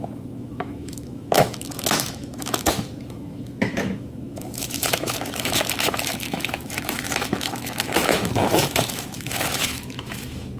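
Plastic shrink wrap being torn and pulled off a cardboard box, crinkling. A few sharp clicks come in the first three seconds, then steady crinkling from about halfway on.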